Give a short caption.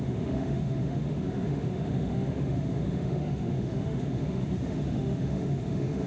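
Steady cabin noise of an Embraer regional jet climbing after takeoff, heard from a window seat inside the cabin: a constant low rumble of the turbofan engines and the rushing air, with no change in level.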